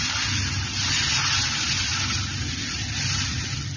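Semolina pancake batter sizzling as it is spooned onto a hot non-stick frying pan and spread out, a steady hiss that eases a little near the end.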